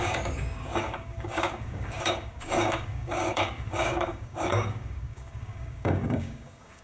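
Hand-cranked metal meat grinder crushing Orbeez water beads: a steady low grinding rumble with rhythmic rasping scrapes about twice a second. Near the end comes a single sharp knock, and then the grinding stops.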